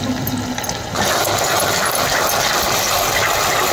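Onion-tomato masala sizzling in oil in a kadai, a steady crackling hiss that starts about a second in.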